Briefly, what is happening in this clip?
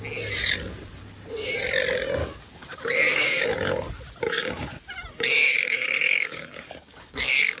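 A warthog squealing and screaming over and over in distress as African wild dogs attack and tear at it, the cries rising and falling in pitch.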